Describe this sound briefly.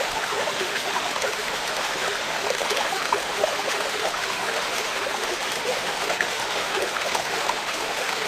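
Steady sound of running water like a babbling stream, with little bass, unchanging throughout. It is the audible masking layer of a subliminal track, laid over messages meant not to be consciously heard.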